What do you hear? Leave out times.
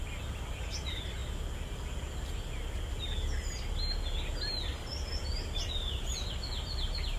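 Outdoor ambience: birds chirping in quick runs of short high notes, coming in several bursts, over a steady high insect drone and a low rumble.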